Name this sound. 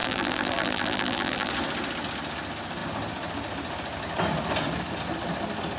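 locomotive engine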